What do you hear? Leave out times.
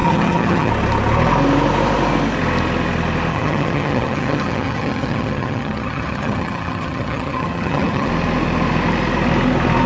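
JCB 3DX backhoe loader's diesel engine running steadily as the front bucket works a mound of soil, its revs rising and falling several times.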